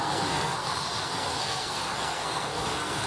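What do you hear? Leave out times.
Shinkansen bullet train passing at high speed.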